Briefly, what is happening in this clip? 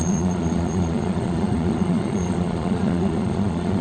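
PAZ 320405-04 bus engine idling, a steady low hum heard inside the passenger cabin.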